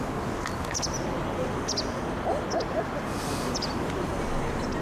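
Open-air ambience with a steady noise bed, short high chirps about once a second, and a few faint low wavering calls about halfway through.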